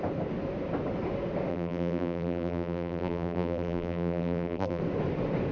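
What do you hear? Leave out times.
Running noise of an Izuhakone 1100 series (ex-Seibu 701 series) electric train heard from its cab as it rolls along a station platform.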